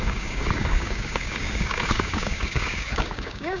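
Mountain bike rolling down a dirt forest trail, with steady wind rumble on the camera microphone and scattered clicks and rattles from the bike over the rough ground.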